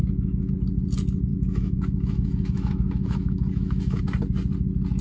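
Steady low hum of a car engine idling, heard inside the cabin, with scattered small clicks and rustles from chewing fries and handling a paper fry carton.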